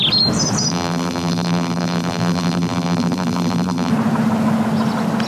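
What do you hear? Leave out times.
City traffic ambience.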